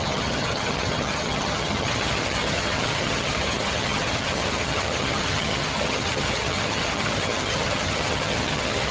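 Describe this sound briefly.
Small waterfall pouring over stone steps into a stream: a steady rush of splashing, churning water.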